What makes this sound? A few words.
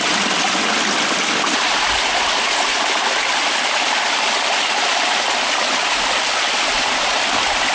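stream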